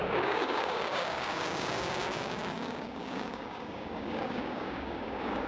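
Loud jet noise from an EA-18G Growler's twin General Electric F414 turbofans in afterburner as the jet pulls a hard banking turn. The noise eases slightly partway through, then builds again.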